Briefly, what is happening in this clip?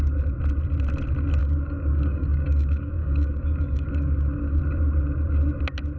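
Steady, loud wind buffeting on an action camera's microphone as a mountain bike rides along an asphalt lane, with a low rumble from the tyres on the road and a few sharp clicks from the bike.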